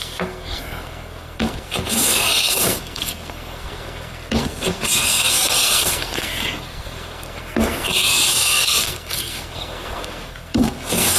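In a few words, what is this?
hand plane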